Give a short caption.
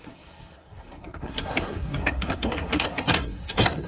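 Anchor winch hauling the anchor chain in over the bow roller.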